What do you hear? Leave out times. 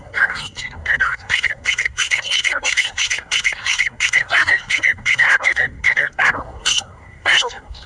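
Grey francolin (teetar) fighting call: loud, sharp, repeated calls.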